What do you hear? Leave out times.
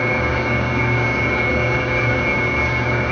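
Commercial dough mixer running steadily.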